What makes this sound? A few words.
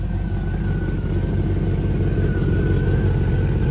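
car engine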